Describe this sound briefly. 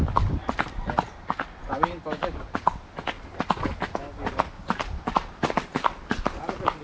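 A ridden filly's hooves striking an asphalt road in a quick, even run of hoof beats at a walk.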